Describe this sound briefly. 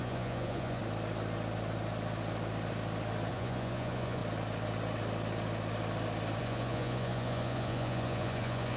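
An engine idling steadily close by: a constant low hum that holds one speed throughout.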